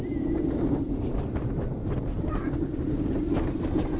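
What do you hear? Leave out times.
Wind buffeting the microphone of an onboard camera on a moving snowmobile-style roller coaster train, with the rumble of the ride running underneath.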